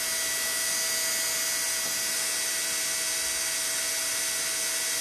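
A 480-volt AC induction motor driven at low voltage by a homemade field-oriented-control inverter, running with a steady electrical hum and a couple of thin, constant whining tones.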